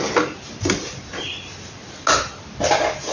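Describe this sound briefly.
Domestic electric sewing machine stitching patchwork strips in short runs, starting and stopping several times.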